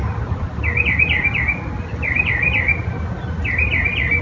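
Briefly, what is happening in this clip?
A songbird singing: a run of short, high, repeated chirps.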